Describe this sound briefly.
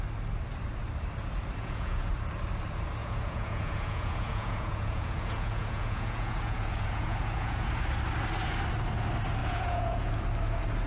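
Motor vehicle noise: a steady low rumble.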